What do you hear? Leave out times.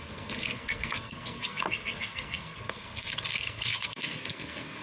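Fingers squeezing and packing a moist, crumbly filling by hand and gathering it off a ceramic plate: scattered small crackles, squelchy clicks and light scrapes in short clusters.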